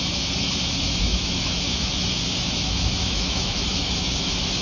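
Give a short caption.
A steady, high-pitched insect drone with a fast pulsing texture, typical of a summer cicada chorus, over a low rumble.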